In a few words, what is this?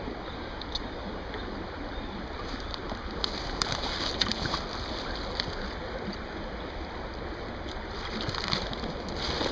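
wading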